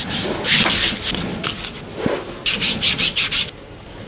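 A hand rubbing over bare skin on the leg: first a tissue wiping the shin, then black adhesive tape being smoothed onto the ankle, ending in a quick run of about six short rubbing strokes.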